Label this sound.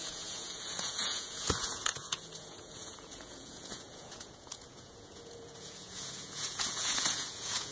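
leaf litter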